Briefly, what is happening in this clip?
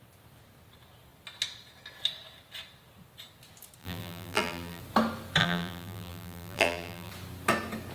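Metal clinks and knocks of tools and exhaust hardware being handled while a motorcycle muffler is fitted.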